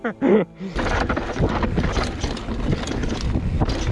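Wind buffeting the microphone while a mountain bike rattles and clatters over rough downhill trail. It starts about a second in, a dense rush of noise full of small knocks.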